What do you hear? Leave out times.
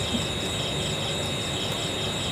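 Crickets trilling steadily in a high, even chorus, with scattered soft clicks and smacks of a person chewing a mouthful of momo.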